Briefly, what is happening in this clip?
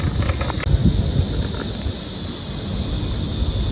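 Steady high-pitched insect chorus, with wind buffeting the microphone in an uneven low rumble.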